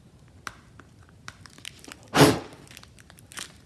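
Plastic phone case being handled and worked into place: faint scattered clicks and crinkles, with one short, louder crackling rustle a little past halfway.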